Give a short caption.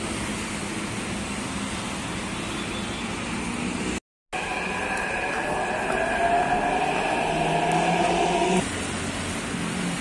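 Steady street traffic noise. After a cut, a Hyderabad Metro train alongside a platform gives a whine that rises gently in pitch as it pulls away.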